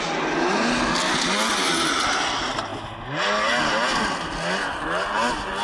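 Snowmobile engine revving up and down over and over as the sled runs a cross track, its pitch rising and falling several times, loudest a little over half a second in.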